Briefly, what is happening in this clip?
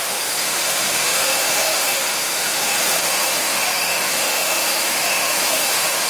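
Upright vacuum cleaner running steadily with a high whine.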